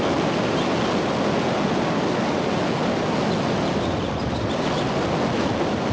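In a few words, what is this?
rushing water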